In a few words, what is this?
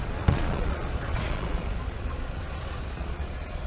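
ambient noise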